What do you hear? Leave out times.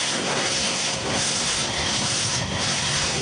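Steam locomotive W934, a 4-8-2 W class, working hard past with a passenger train: its exhaust beats in a steady rhythm over loud hissing steam from the open cylinder drain cocks.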